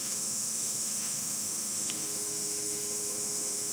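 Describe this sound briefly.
A deer crunching corn kernels off a cob held in a hand, with many small crunches. A steady high-pitched hiss runs underneath and is louder than the crunching, and a generator hum comes and goes.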